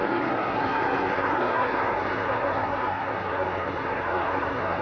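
Bauer BG 36H rotary piling rig working: a steady mechanical drone with a constant low hum beneath it.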